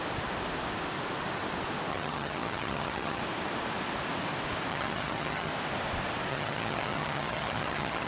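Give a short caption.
A mountain river rushing over shallow rocky rapids: a steady hiss of white water. A few low thumps sound on the microphone.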